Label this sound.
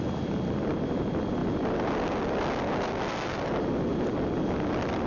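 wind noise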